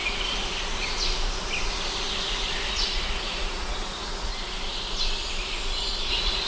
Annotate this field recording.
Comana is a natural reserve habitat 30 kms outside of Bucharest, Romania.